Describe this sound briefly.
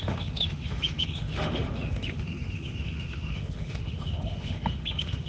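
A brood of Pekin ducklings peeping in a fast, high, unbroken chatter as they feed.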